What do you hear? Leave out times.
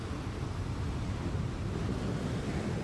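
Ocean surf washing onto a beach.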